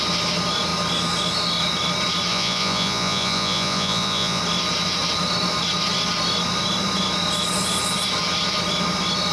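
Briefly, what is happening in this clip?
Night insects calling.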